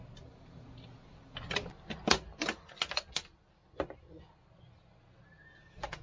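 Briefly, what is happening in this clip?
Water sloshing and splashing as cut fish pieces are washed by hand in a pot at a kitchen sink, with clusters of sharp clacks and scrapes from a knife and steel pots. A steady low hum runs underneath.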